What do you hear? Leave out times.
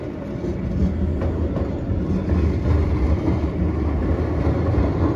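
Keihan 600-series two-car train passing close by on street-running track, its wheels rumbling and clattering on the rails.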